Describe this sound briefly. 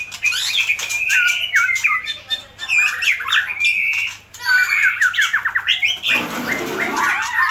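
White-rumped shama singing.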